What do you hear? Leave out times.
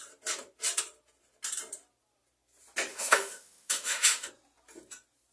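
Irregular short metal clicks and scrapes from cutting pliers and a thin screwdriver on the microwave's sheet-steel base plate, snipping and prying the crimped tabs that hold the turntable-motor cover plate.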